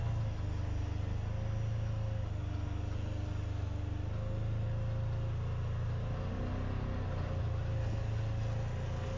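Side-by-side utility vehicle's engine and drivetrain running steadily as it drives across a pasture, a constant low drone inside the open cab.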